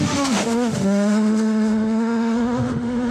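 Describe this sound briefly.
Rally cars on a gravel stage passing at full throttle one after another, engines revving hard and stepping up and down in pitch through gear changes.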